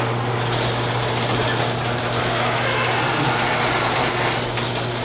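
Electric garage door opener running steadily as it lowers a sectional garage door to close it, with a constant low hum under the noise of the moving door.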